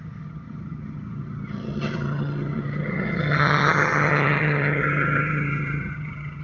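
A road vehicle passing close by: its engine and tyre noise grow louder, peak about three and a half to four and a half seconds in, then fade away.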